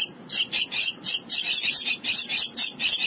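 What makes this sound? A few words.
myna chick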